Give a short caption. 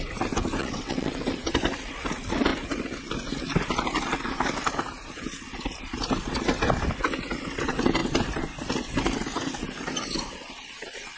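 Electric mountain bike rattling down a rough trail.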